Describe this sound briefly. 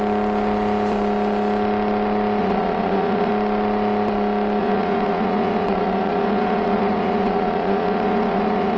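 Outboard motor of a small aluminium fishing boat running flat out at a steady speed, one loud, unchanging engine note.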